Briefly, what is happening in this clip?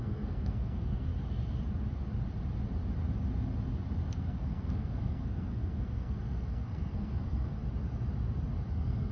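Steady running noise of an E5/H5-series Shinkansen at speed, heard inside the passenger cabin: a low, even rumble.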